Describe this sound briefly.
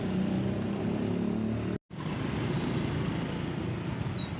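Motorbike riding through busy street traffic: the bike's engine and road noise with a rushing, wind-like hiss, among other motorcycles and a truck.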